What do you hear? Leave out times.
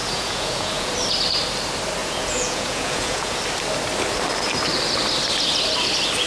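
Songbirds singing in spring woodland.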